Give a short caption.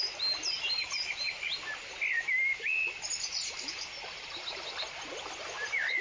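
Chorus of small wild animals in a flooded swamp forest: many short chirps, often in quick runs, over a steady high hiss.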